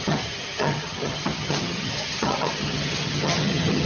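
GWR 5700-class pannier tank steam locomotive running slowly: a steady hiss of steam with irregular exhaust chuffs over it, and a deeper rumble swelling near the end as it draws alongside.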